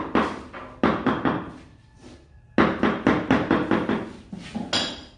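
A hammer tapping floor tiles down into a wet cement bed. It strikes in quick runs of knocks, about four a second, with short pauses between the runs.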